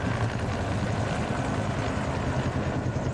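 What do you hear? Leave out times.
Two Bell AH-1 Cobra attack helicopters flying overhead, their two-bladed main rotors beating in a loud, steady, rapid chop.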